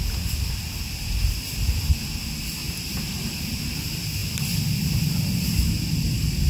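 Steady chorus of forest insects, several high, sustained tones layered together, over a low rumble. One sharp click about four and a half seconds in.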